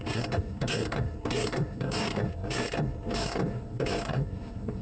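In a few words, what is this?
ratchet wrench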